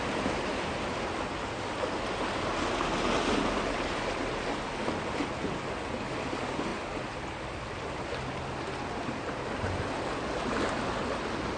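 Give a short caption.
Sea waves washing against a rocky shore.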